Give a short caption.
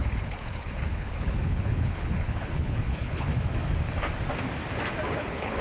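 Outdoor city ambience: a continuous, uneven low rumble typical of wind on the microphone and road traffic.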